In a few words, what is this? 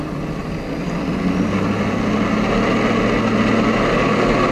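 jet ski engine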